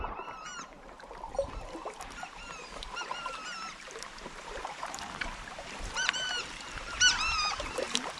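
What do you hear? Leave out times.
A flock of birds calling over and over.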